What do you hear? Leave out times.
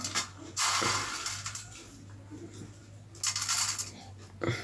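Stainless steel bowl clinking and knocking against the floor as a small child's hand rakes through the puffed rice in it, with irregular light clicks and short rustles of the grains.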